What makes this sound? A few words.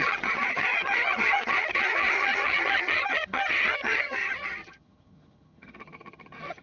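goose call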